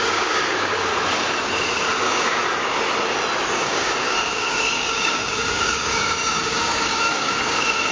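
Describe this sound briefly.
An electric locomotive and a long container freight train passing close by.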